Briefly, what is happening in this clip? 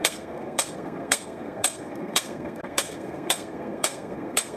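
Sledgehammer blows on a hot steel chainsaw guide bar at the anvil, struck onto a handled set tool held on the steel.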